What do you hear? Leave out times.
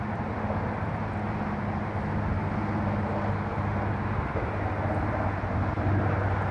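Steady low mechanical hum, like a running engine, under an even outdoor rushing noise, with no distinct knocks or calls.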